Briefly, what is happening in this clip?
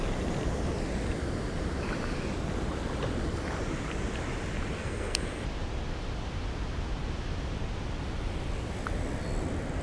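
Loud, steady rushing of water pouring through a spillway.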